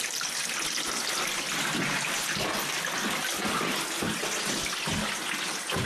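Water dripping and trickling down a wet cave wall, a steady spattering patter. From about two seconds in there is a series of soft knocks and thumps, the loudest two near the start and the end of that stretch.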